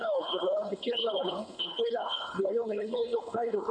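Speech only: a man talking in Spanish without a break.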